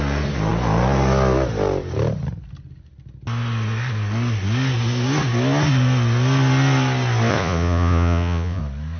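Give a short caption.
Adventure motorcycle engines revving hard, their pitch rising and falling as the bikes climb loose sandy trails, in several passes joined by abrupt cuts.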